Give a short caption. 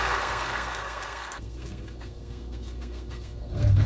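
Beaten egg sizzling in stretches in an oiled rectangular egg-roll pan, with a wooden spoon and ladle scraping and stirring.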